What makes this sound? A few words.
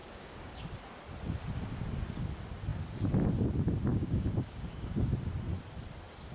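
wind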